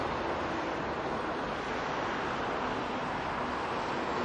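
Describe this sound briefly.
Road traffic on a city street: cars passing, a steady hum of engines and tyres.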